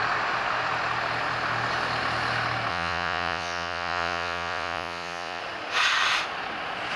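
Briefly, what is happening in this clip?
Articulated lorry's diesel engine running at low speed as it manoeuvres.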